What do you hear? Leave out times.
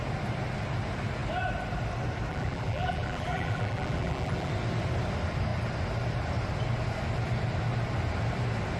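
Go-karts running on an indoor karting track: a loud, steady engine drone, with voices in the background.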